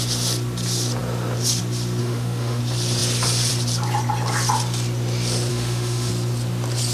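A steady low electrical hum throughout, with soft slides and rustles of trading cards being handled on a playmat now and then.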